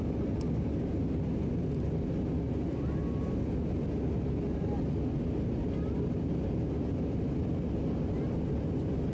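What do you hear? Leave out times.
Steady jet engine and airflow noise heard inside the cabin of an Airbus A319 in flight, with a few faint clicks.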